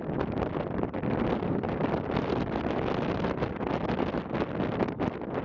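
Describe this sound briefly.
Wind buffeting the camera microphone: a loud, unsteady rumbling noise that covers the field sounds, with faint voices mixed in.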